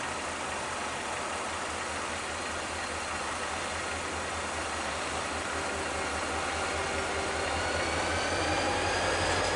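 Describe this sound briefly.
Approaching CSX diesel freight locomotive, its engine a low steady drone growing louder as it nears.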